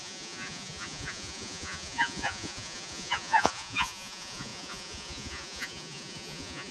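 Birds giving short, repeated calls, loudest in a cluster around the middle, over the steady rush of a waterfall and river.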